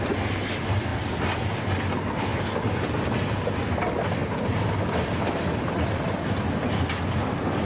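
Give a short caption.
A rake of empty steel sugar-cane wagons rolling on narrow-gauge track, wheels rumbling and clattering over the rail joints.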